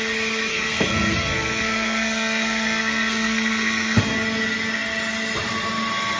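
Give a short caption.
Hydraulic power unit of a vertical baling press, an electric motor driving a hydraulic pump, running with a steady whine.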